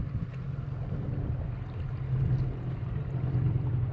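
Small outboard motor on an inflatable dinghy running steadily at low speed, a continuous low drone, with wind noise on the microphone.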